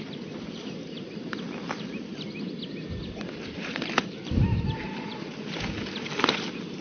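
Small birds chirping in short, quick calls throughout, over a thin steady high tone. A couple of sharp rustling clicks come about four and six and a half seconds in.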